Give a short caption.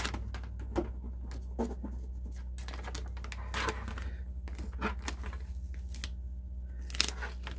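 Sticky transfer tape being peeled off a vinyl decal on a plastic bucket: scattered crackles and taps.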